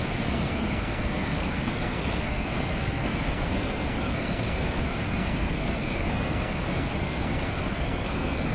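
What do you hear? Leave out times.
Waterfall in spate, a heavy flow of water crashing over rocks with a steady, loud rush.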